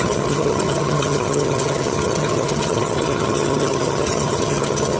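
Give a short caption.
Underwater ambience during a dive: a steady mechanical hum.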